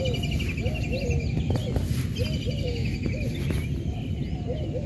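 Birds calling: a rapid pulsed trill comes in three bouts, with many short, low, whistled notes between them, over a steady low rumble.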